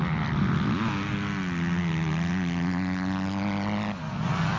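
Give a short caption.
Motocross bike engines revving hard and easing off through gear changes, the pitch climbing and dropping again and again. The sound breaks off abruptly and jumps a few times.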